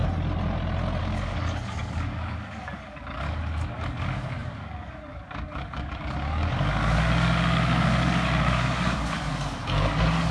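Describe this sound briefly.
Tractor engine running while the tractor drives and turns, revving up and easing off several times.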